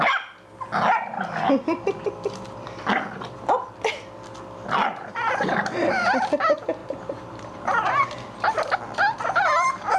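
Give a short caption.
English bulldog puppies barking and yipping as they play, the calls coming almost without pause apart from a few brief gaps.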